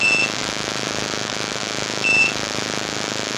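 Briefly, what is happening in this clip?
Wireless automatic hair curler beeping during its timed curl.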